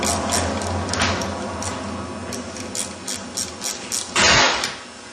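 Ratchet wrench clicking at about four clicks a second as a bolt is undone from the gearshift locking mechanism on an ATV engine's crankcase. The clicking fades out, and a louder clunk follows about four and a half seconds in.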